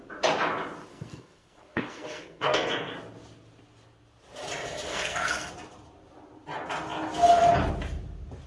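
Steel tailgate of a 1948 GMC pickup being opened and handled: a series of separate metal clunks and clanks from the latches and hinges. The loudest is a heavy thump with a short ring about seven and a half seconds in.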